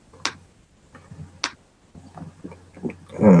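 Two sharp computer mouse clicks about a second apart.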